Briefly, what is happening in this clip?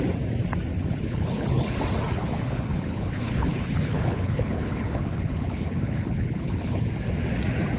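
Small waves washing up on a shore.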